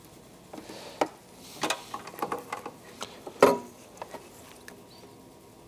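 Light clicks and knocks of a pair of snowmobile carburetors being handled and fitted together, with one louder knock about three and a half seconds in.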